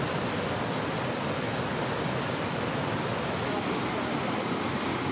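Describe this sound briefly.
Water rushing down a small cascade over moss-covered rocks, a steady loud rush.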